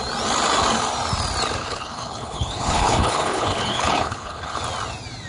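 Ryobi power drill boring out a hole in a steel bracket, the bit grinding in the metal while the motor's whine rises and falls in pitch with the trigger. Near the end the motor winds down with a falling whine as the bit comes out.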